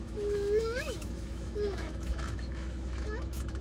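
A person's closed-mouth 'mm' sounds while tasting: one held hum that rises in pitch about a second in, then a few short ones, over a steady low hum.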